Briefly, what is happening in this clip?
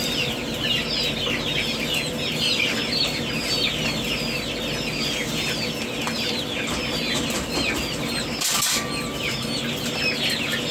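A brooder full of baby chicks and quail peeping, a dense crowd of short, falling high chirps that never lets up, over a steady low hum.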